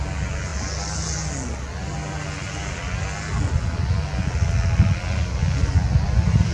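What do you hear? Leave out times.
Twin-engine jet airliner's engines on the runway, heard from a distance.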